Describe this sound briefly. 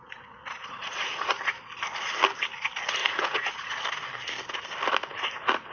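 Crunchy white snow-block ice, soaked in berry juice, being bitten in big bites and chewed close to the microphone.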